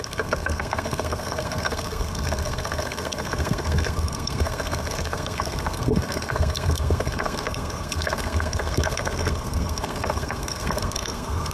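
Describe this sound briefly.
Underwater recording.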